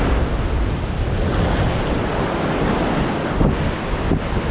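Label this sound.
ocean waves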